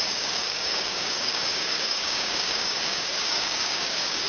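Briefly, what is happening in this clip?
Steady rushing hiss of flowing creek water, with a thin, steady high-pitched tone over it.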